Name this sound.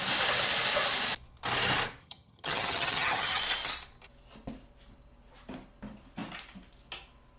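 drill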